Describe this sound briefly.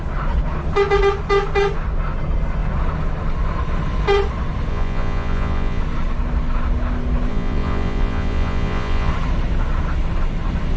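An intercity coach's diesel engine and road noise, heard from inside the cab, running steadily as the bus drives.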